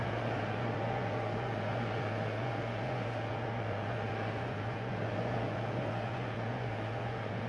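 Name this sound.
combine harvester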